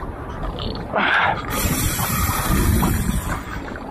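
Spinning fishing reel's drag clicking as a large hooked fish pulls line off against it, with a short burst of noise about a second in.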